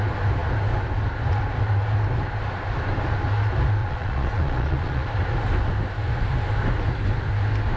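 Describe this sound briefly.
Wind buffeting a bicycle-mounted camera's microphone at racing speed, a loud, steady rush over a continuous low rumble.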